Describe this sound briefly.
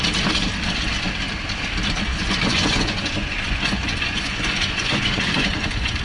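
Golf cart driving along a floating marina dock.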